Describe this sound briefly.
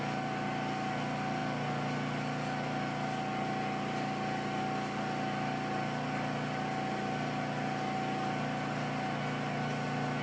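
A steady mechanical hum of a motor running, made of a few fixed tones.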